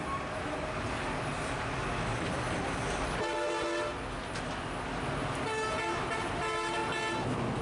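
Bus horn sounding three blasts, one about three and a half seconds in and two more close together near the end, over the low steady rumble of bus engines.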